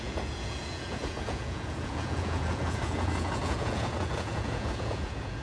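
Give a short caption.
Freight train cars rolling past, a steady rumble with the wheels clacking over rail joints.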